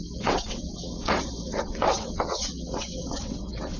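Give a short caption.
Wooden spatula stirring thick rava kesari in a non-stick pan: soft squelching of the semolina pudding with irregular taps of the spatula against the pan, over a faint sizzle of ghee.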